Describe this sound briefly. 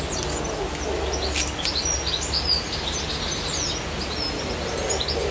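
Small birds chirping and twittering on and off, over a steady low rumble of outdoor background noise.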